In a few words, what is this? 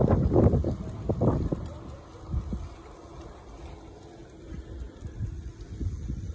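wind noise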